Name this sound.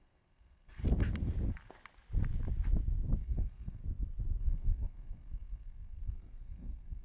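wind noise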